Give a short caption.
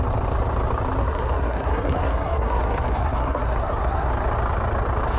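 Honda SP 125 motorcycle's single-cylinder engine running at low speed over a broken, rocky road, with a car's engine close by; a steady, heavy low rumble throughout.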